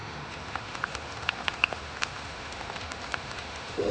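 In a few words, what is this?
wood fire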